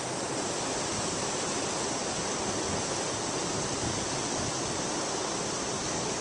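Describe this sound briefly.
Shallow river rapids rushing steadily over rocks.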